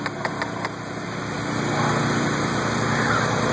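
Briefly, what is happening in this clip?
Two quick runs of rapid, evenly spaced clicks.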